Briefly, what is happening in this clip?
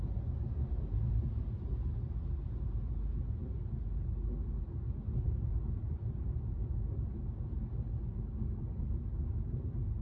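Steady low rumble inside a car's cabin as it drives a wet freeway in the rain: engine and tyres on wet pavement, with a fainter hiss above.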